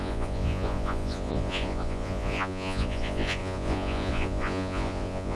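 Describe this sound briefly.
Close-miked chewing and mouth sounds of a man eating soft mac and cheese with a fork, with scattered sharp clicks throughout.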